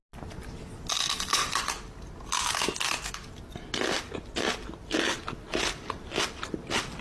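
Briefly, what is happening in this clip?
Small dog, a Yorkshire terrier, licking and snuffling at a person's face close to the microphone.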